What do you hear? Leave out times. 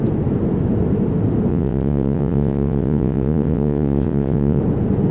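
Jet airliner cabin noise in cruise: a steady low roar of engines and airflow, with a few faint clicks.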